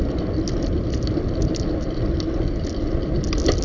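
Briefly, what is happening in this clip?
Bicycle riding on city pavement.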